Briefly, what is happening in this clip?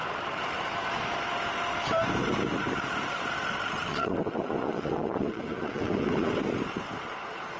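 School buses' diesel engines running as the buses pull out and turn onto the street, a steady hum with surges of engine noise, and cars passing by.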